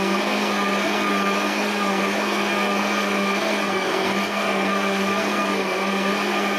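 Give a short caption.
Electric countertop blender running steadily, puréeing peeled guava with water into a smooth liquid. It is a constant motor drone: a low hum with fainter whining tones above it.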